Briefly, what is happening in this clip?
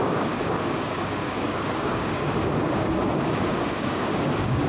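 Thunder over steady rain.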